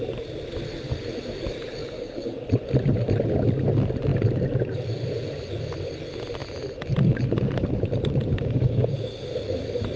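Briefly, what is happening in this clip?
Scuba diver breathing through a regulator underwater: a hissing inhale.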